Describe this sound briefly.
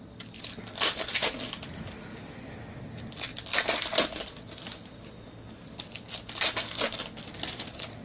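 Foil trading-card pack wrappers crinkling and being torn open by hand.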